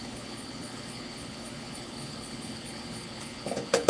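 Outdoor background of insects chirping: a steady high trill with a faint pulse about three times a second. A short click comes near the end.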